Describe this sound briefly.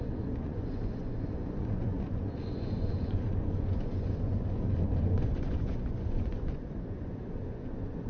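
Car interior noise while driving slowly: a steady low rumble of engine and tyres on the road.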